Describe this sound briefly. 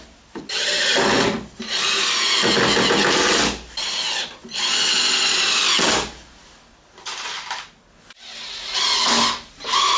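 Cordless drill-driver whirring into wood in repeated short bursts, spinning up each time, with knocks and handling of plywood parts in between.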